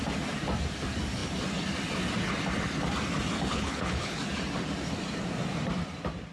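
Heritage railway passenger coaches rolling past close by, a steady rumble with irregular clicks of the wheels over the rail joints. The sound drops away sharply near the end.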